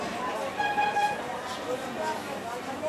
La Cancha, Cochabamba, Bolivia - La Cancha mercado / La Cancha market
La Cancha is a huge maze market in Cochabamba, and is notorious for pickpockets. This track was recorded discretely with 2 Rode Lavaliers stuck under either side of my shirt collar, going into a Zoom H4n I had strapped to my waist under my shirt.
I wasn't able to monitor while recording as this would have given the game away, so I'm pleased nothing clipped and there wasn't more clothing rustle.
4 April, ~14:00